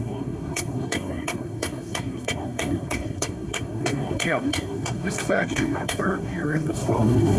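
Blacksmith's hand hammer striking metal on an anvil in a steady run of blows, about three a second, each with a short ring. The hammering pauses briefly near the end, then starts again.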